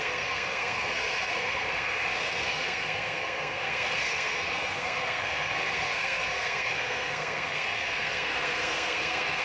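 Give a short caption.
Twin jet engines of an Air Canada Rouge Airbus A320-family airliner running at taxi power, a steady whine over a rushing hum.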